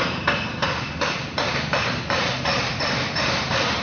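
Steady rhythmic knocking, about three sharp strikes a second.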